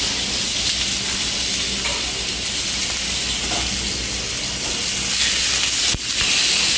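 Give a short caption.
Mushrooms, chicken and spaghetti sizzling in a nonstick frying pan over a gas burner as they are stirred and tossed with a spatula. The sizzle comes and goes in several stretches.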